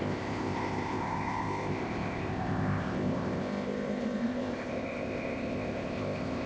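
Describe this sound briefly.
1948 Chevrolet pickup's straight-six engine heard from inside the cab, rising in pitch as the truck accelerates.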